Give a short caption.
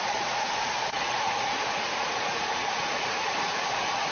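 Large horizontal band sawmill running and sawing through a big hardwood log: a steady mechanical hiss with a constant whine.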